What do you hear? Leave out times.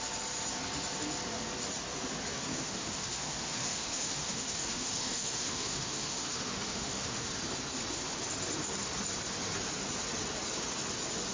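Electric standard-gauge tinplate toy trains running on three-rail metal track.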